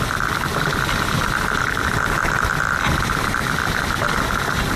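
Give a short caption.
Bicycle riding over grass: a steady, rapid rattle of fine ticks from the moving bike.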